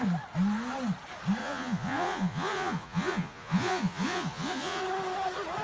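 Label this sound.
RC jet boat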